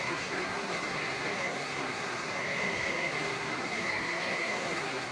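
CNC lathe running with flood coolant spraying against the inside of its enclosure window: a steady hiss with a faint high whine, during a threading cycle on the part.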